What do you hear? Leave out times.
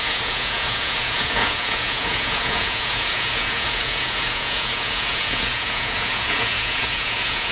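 Oxy-fuel cutting torch hissing steadily and loudly as it cuts steel.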